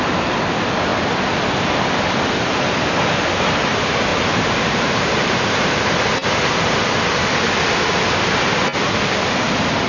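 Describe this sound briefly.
Steady rushing of Vettisfossen, a tall free-falling plunge waterfall, its water crashing into the gorge below in an unbroken roar of white noise.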